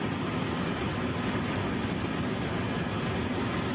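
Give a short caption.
Steady, loud cabin noise inside an Airbus H130 helicopter in flight on landing approach: its turbine engine and rotor run as one even din that does not change.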